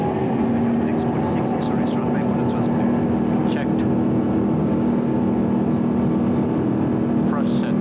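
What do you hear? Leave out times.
Airbus A350-900's Rolls-Royce Trent XWB turbofans spooling up to takeoff thrust, heard from inside the aircraft.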